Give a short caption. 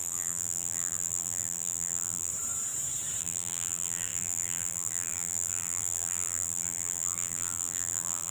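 Steady high-pitched drone of an insect chorus, crickets or cicadas, with scattered short chirps and a few faint clicks.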